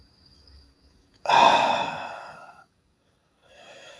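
A man's heavy sigh about one and a half seconds in: a long breathy exhale that starts suddenly and fades over about a second. A quieter breath follows near the end.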